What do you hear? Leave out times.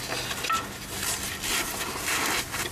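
Irregular clicks, scrapes and rubbing from hands working a new rubber serpentine belt onto the engine's pulleys, with a few light metal taps.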